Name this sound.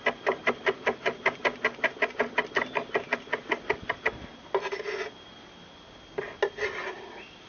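knife chopping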